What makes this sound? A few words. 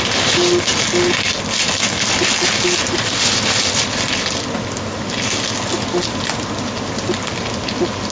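glove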